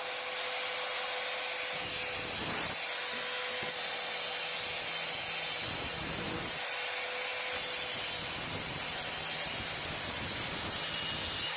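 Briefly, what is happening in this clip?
Handheld electric angle grinder with a cutting disc running with a steady high whine as it cuts through the plastic casing of a mobile phone charger.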